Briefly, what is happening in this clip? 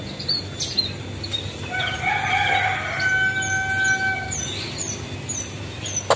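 Branjangan (Javan bush lark) singing.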